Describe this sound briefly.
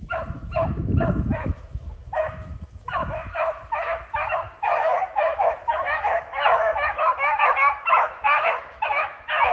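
A pack of beagles baying as they run a rabbit. A few scattered barks come first.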